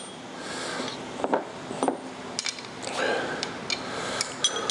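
Steel hand tools being handled, irregular metal-on-metal clicks and knocks of wrenches and sockets, with a few sharp ringing clinks near the end.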